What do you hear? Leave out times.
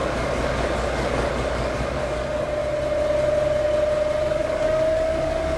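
Diesel shunting locomotive engines running steadily.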